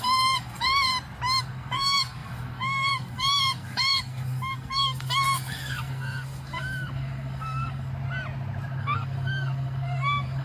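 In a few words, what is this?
magpie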